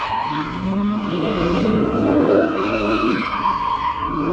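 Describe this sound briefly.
Dodge Charger doing continuous donuts, its tires squealing steadily as they spin.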